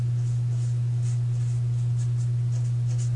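Paintbrush working stiff acrylic paint on a painting panel, a few faint scratchy strokes over a steady low hum.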